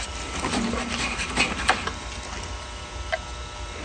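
Radiator cap being twisted off the filler neck by hand: a few faint, short clicks and scrapes.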